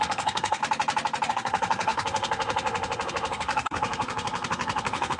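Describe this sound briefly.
Engine of a small motor outrigger boat running under way: a fast, even putter of firing strokes.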